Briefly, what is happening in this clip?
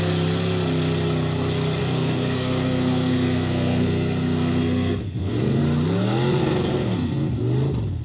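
LS-swapped 6.0 L V8 with headers in a lifted Jeep Wrangler YJ, revving as it pushes through deep water.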